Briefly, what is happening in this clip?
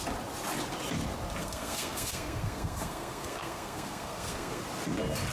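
A person clambering in through an open sash window: scattered knocks, bumps and scrapes of body and shoes against the window frame and sill.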